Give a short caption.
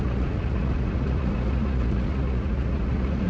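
Piper J-3 Cub gliding in with its engine at idle: a steady, loud rush of airflow noise with the idling engine underneath.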